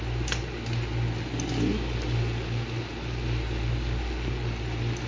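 A steady low mechanical hum under beef bulgogi cooking on low heat in a nonstick frying pan while metal tongs turn the meat. There is one sharp click about half a second in.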